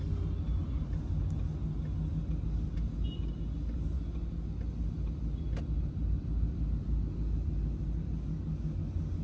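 Ford Mustang GT's 5.0-litre V8 running at a gentle, steady cruise, heard from inside the closed cabin as an even, deep rumble with road noise.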